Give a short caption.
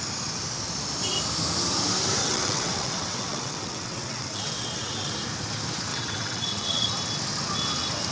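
Busy road traffic and a crowd's voices, with short vehicle horn toots now and then.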